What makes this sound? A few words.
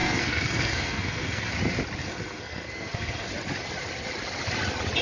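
engine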